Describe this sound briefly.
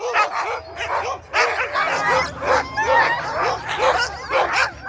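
A team of sled dogs barking and yelping without a break, many short, high calls overlapping.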